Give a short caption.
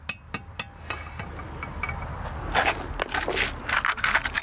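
A hammer tapping a sleeved masonry anchor into a drilled hole in the wall.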